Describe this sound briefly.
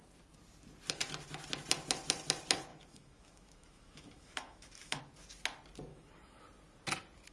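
Small clicks and taps of hands handling a strip of magnets and small wire coils on a tabletop.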